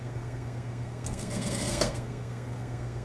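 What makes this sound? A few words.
sewing machine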